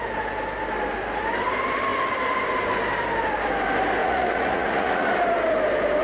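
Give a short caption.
Howling wind: a steady rush with a whistling tone that wavers and slowly falls in pitch.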